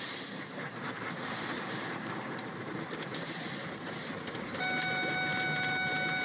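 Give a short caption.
Automatic car wash heard from inside the vehicle: water spray and foam beating on the windshield, a dense rushing that grows louder.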